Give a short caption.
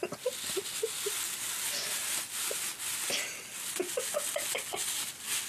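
Plastic bags rustling and crinkling as a cat noses and paws into them.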